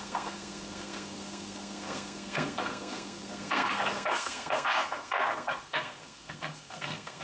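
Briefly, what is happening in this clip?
Short wooden knocks, clicks and scrapes as the bamboo parts of an IKEA NORDKISA shelf are handled and fitted together by hand, in two bursts.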